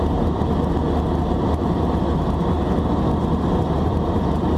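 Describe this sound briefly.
Steady cabin drone of an Airbus A320 in climb, heard inside the cabin by the wing: the CFM56 turbofan engines' low hum under the rush of airflow, unchanging throughout.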